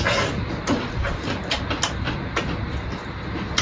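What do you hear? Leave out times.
Close-up eating sounds of two people eating rice and curry by hand from metal plates: irregular small clicks and smacks of chewing and of fingers on the plates.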